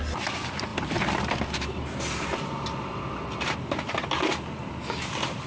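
An infant car seat and stroller being handled and set together: a run of short plastic clicks and knocks, the loudest about four and a half seconds in, over a low steady background.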